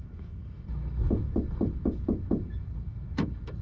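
Knuckles knocking about six times in quick succession on a van's sheet-metal sliding side door, then a single sharp click as the door handle is pulled.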